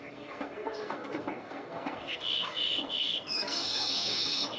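Baya weavers chattering with many short chirps; about halfway through come three loud chirps in a row, followed by a harsh, wheezy buzz about a second long.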